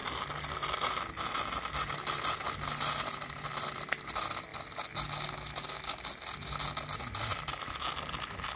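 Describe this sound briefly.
A 1915 Bing gauge 1 live steam model locomotive running under steam with its wheels spinning free on a test stand: a steady hiss of steam leaking around the front cylinders, broken by rapid, uneven chuffs from the cylinders.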